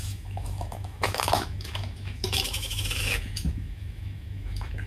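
Close-up eating sounds: chewing and crunching of food, in short irregular bursts, with a sharp click about one and a half seconds in and a longer crackly crunch around the middle.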